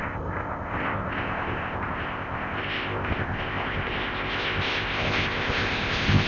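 Wind rushing hard over the microphone of a moving motorcycle, mixed with engine and road noise, growing a little louder toward the end.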